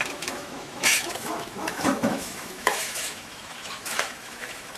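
Irregular clinks and scrapes of cutlery against dishes, a few sharp knocks a second or so apart.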